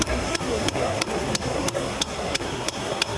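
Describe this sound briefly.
Hydraulic breaker on an RC model Atlas excavator hammering.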